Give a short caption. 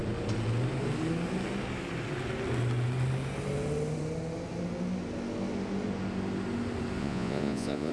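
Porsche 981 Cayman GT4's flat-six, fitted with race headers and the stock muffler, pulling away at low speed.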